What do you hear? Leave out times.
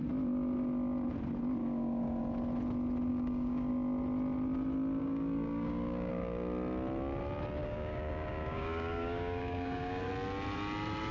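Sport bike's inline-four engine heard from on board at track speed.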